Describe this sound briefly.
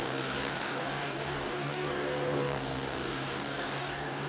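Motorcycle engines running hard as the bikes circle the vertical wooden wall of a well-of-death arena.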